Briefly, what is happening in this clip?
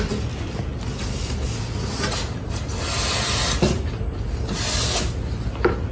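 Non-woven fabric dust cover rustling and rubbing as it is tugged and slid over a subwoofer cabinet, in several swishes.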